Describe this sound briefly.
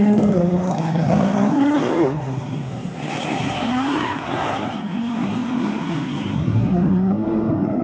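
Several sports and muscle cars, among them a Ferrari 458 Italia and a Ford Mustang GT, accelerating hard one after another. Their engine notes climb in pitch again and again as they shift up through the gears.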